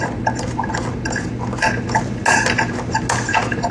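Light metallic clicks and taps of a bolt being put back into the top of a gas forge's housing, where it holds the burner, with two louder clanks in the second half.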